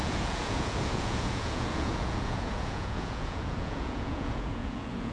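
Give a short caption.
Steady rushing wind and road noise from a car driving along a mountain road, heaviest in the low end.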